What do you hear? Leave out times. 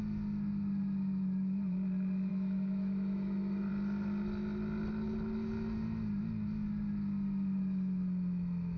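Suzuki GSX-R150's single-cylinder engine running at steady cruising revs while riding. Its pitch slowly rises and falls, with a few brief dips.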